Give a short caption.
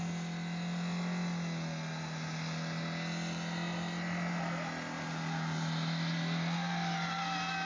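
Maruti Suzuki Vitara Brezza's engine held at high, steady revs as the SUV pushes through deep mud.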